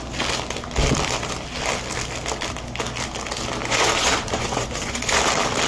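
Thin clear plastic crinkling and rustling in irregular bursts as small bags of diamond-painting drills and a plastic-sleeved canvas are handled.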